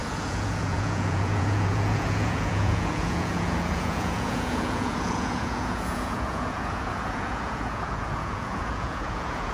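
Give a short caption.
Road traffic on a rain-soaked road: a steady rush of tyres on wet asphalt.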